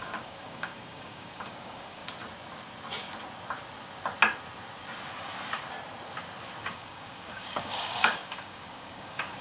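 Irregular clicks and metallic clinks of steel tooling being handled at a lathe's chuck and toolpost, with two louder knocks about four and eight seconds in.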